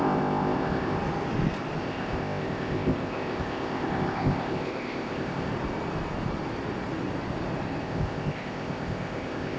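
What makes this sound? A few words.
jet engine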